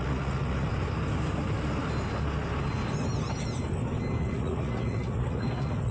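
Diesel truck engine running steadily with road noise while the truck is under way.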